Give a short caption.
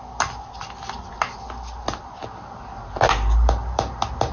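Hard plastic toy fruit pieces being handled and set down on a surface: scattered clicks and taps of plastic, a few short scrapes, and low handling rumble now and then.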